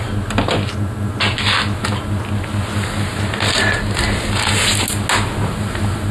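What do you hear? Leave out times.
Soft, irregular footsteps and clothing rustle on a concrete floor as someone walks up and crouches, over a low steady hum.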